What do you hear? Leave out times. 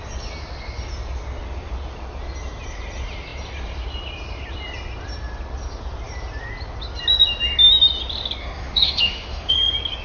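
Birds chirping faintly in three short flurries of calls, with softer repeated chirps in between, over a low steady hum.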